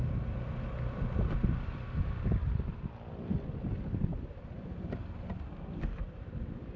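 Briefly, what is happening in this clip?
Shineray Urban 150 scooter engine pulling away.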